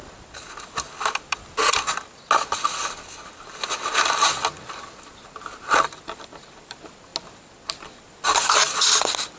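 Footsteps crunching on cold, trampled snow in irregular bursts, mixed with the scrape and rustle of the camera being carried.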